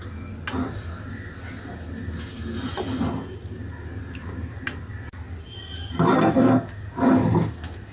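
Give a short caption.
Heavy cast-iron karahi being handled and shifted on a gas-stove grate: a few short bouts of metal scraping and knocking.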